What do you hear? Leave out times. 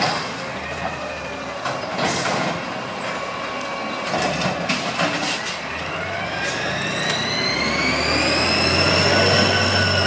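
Amrep HX450 automated side loader on a 2013 Peterbilt 320 LNG garbage truck emptying a green waste cart: the hydraulic arm whines up and down, with repeated bangs and knocks as the cart is shaken out and four short beeps.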